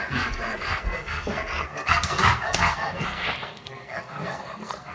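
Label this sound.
dog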